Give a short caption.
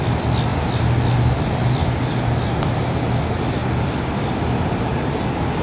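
Steady hiss of city traffic heard from high above the streets.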